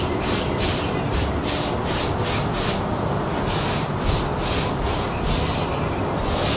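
Paintbrush strokes laying chalk paint onto a mirror frame: short scratchy swishes, two or three a second, with brief pauses about three and six seconds in.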